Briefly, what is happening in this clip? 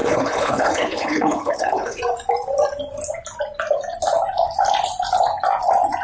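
Tap water running and splashing.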